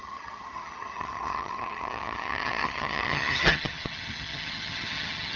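Model train running along its track, the whir of motor and wheels growing louder as it comes in. A sharp knock about three and a half seconds in is followed by a few lighter clicks, and the running sound cuts off shortly before the end.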